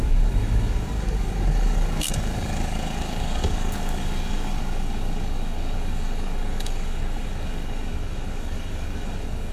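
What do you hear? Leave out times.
Car interior road noise while driving.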